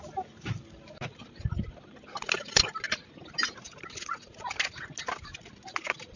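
Small paintbrush sweeping loose sand off a freshly cast metal piece, a run of quick, irregular scratchy strokes and taps from about two seconds in, after a few soft thumps.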